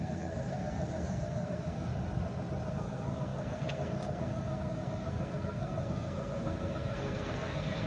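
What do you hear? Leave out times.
An engine idling steadily: an even hum with a slightly wavering tone.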